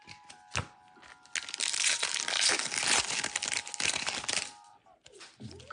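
Foil wrapper of a Donruss football card pack torn open and crumpled: a sharp snap about half a second in, then a loud crackling rustle for about three seconds.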